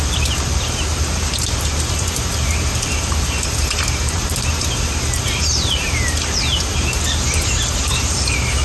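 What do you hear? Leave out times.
Birds chirping and twittering in short, quick trills over a steady background of running water from a garden fountain and a low wind rumble.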